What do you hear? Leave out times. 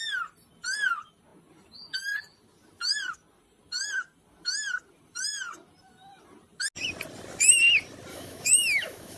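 A young kitten mewing over and over.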